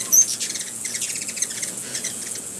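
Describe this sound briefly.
A crowd of ruby-throated hummingbirds at feeders, giving sharp, high chips and twittering chatters in irregular clusters as they chase one another during a feeding frenzy.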